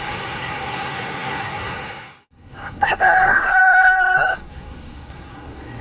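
A rooster crows once, starting about three seconds in: a short rising opening, then a long held note. Before it, a steady hiss cuts off into a moment of silence.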